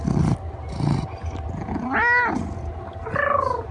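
A white cat meowing: one short arched meow about two seconds in, then a short stuttering call that falls in pitch near the end, with soft low breathy sounds before them.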